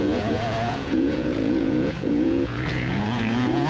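GasGas enduro motorcycle engine running under constant throttle changes over rough, muddy ground, its pitch wavering up and down, then climbing steadily as it accelerates about three seconds in.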